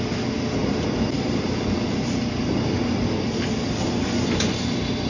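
Dry hay rustling and crackling as a clear plastic container is scooped through a bin of loose hay, with a faint tick or two from the plastic.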